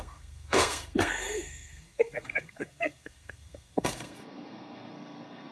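A sudden loud thump about half a second in, a second knock with a brief cry, then a person laughing in short bursts.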